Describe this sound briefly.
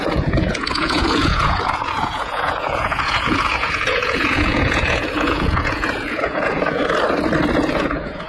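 Mountain bike riding over a rough, loose trail: tyre noise with many small clicks, knocks and rattles from the bike.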